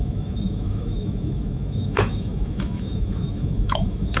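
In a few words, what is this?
clicks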